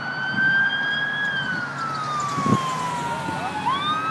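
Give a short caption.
Several emergency-vehicle sirens wailing at once, their pitch sweeping up and down and overlapping, over the steady noise of freeway traffic.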